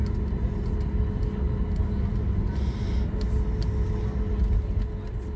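Cabin noise of a Boeing 737 MAX 8 taxiing after landing: a steady low rumble with a constant mid-pitched hum, and faint clicks and rattles scattered through it.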